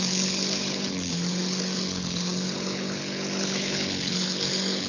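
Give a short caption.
Mini tractor-pull garden tractor's engine running hard under load as it drags a weight-transfer sled.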